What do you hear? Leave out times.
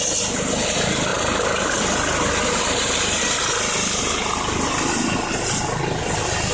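Airbus EC-135P2+ helicopter running on its helipad: a steady turbine hiss and whine with rotor noise.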